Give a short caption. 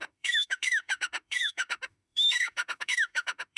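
Grey francolin calling loudly.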